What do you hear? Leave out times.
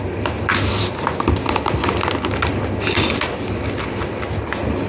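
Newspaper pages rustling and crinkling as they are cut with scissors and handled, with sharp snips and paper clicks scattered irregularly throughout.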